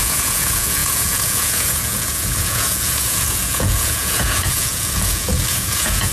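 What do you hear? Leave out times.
Scrambled egg and sliced pork sizzling in a non-stick wok while a silicone spatula stirs and turns them, with many short strokes against the pan.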